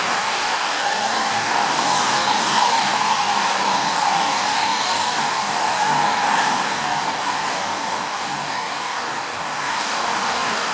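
Steady rushing hiss of rain falling. It is louder through the first half and eases off after about eight seconds.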